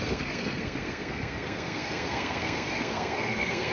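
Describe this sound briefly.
Street traffic: a steady rumble of passing vehicles.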